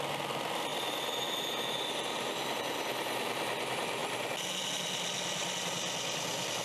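Small bench belt sander running with steel held against the belt, a steady grinding hiss over the motor's hum. Its tone shifts about four and a half seconds in.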